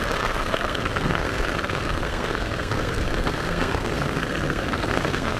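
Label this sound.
rain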